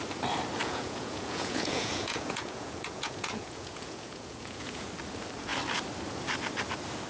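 Irregular light clicks and taps from hands patching a hole in an old iron railing fence, in two short clusters over a steady background hiss.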